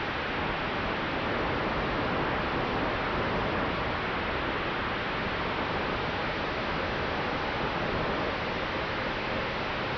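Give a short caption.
Loud, steady rushing of the airstream over an onboard camera on an RC warbird in flight, with the faint steady whine of its brushless electric motor and propeller underneath.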